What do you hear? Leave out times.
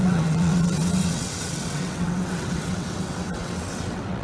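Busy street traffic.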